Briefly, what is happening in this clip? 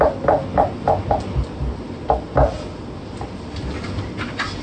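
A spatula stirring glue-based slime in a ceramic bowl.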